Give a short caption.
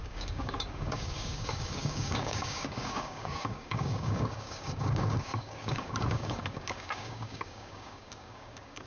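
Rustling and handling noises as cotton plants are pushed aside over a fabric drop cloth, many short scrapes and clicks over a low rumble.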